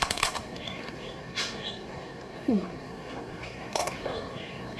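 Crisp lettuce leaves crunched between the teeth: a quick run of crackling crunches right at the start, then single crunches as he chews, about one and a half seconds in and again near four seconds. A short falling squeak-like tone comes in between.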